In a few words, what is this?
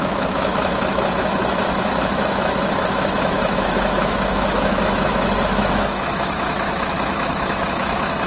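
truck engine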